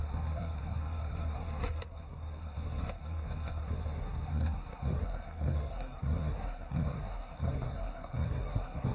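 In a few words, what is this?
car engine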